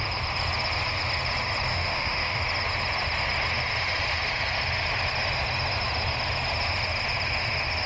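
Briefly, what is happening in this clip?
Night insects, crickets, trilling steadily in a high continuous chorus, over a low steady rumble.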